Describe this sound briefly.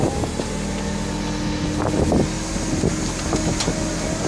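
Forklift truck running, with a whining note that rises and falls over its steady low drone.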